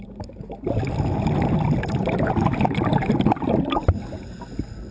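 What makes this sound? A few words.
scuba bubbles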